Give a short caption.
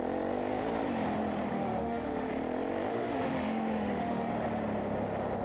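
Suzuki DR-Z400S single-cylinder four-stroke engine heard from a bike-mounted camera.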